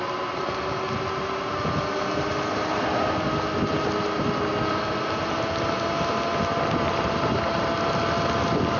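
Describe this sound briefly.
Sur-Ron electric dirt bike pulling away and riding: a whine from the electric motor and drivetrain rising slowly in pitch as the bike gathers speed. Tyres hiss on the wet road and wind buffets the microphone, growing louder with speed.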